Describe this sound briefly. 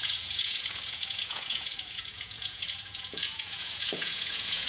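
Crushed garlic sizzling steadily in hot oil in a metal wok.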